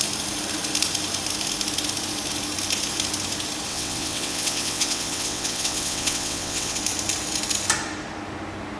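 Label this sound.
welding arc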